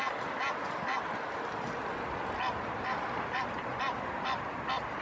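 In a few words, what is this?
goose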